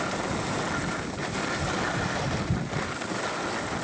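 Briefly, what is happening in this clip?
Wind rushing over the microphone and snow scraping under a rider sliding down a groomed slope.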